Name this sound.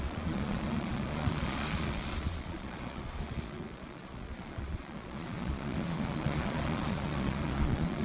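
ocean surf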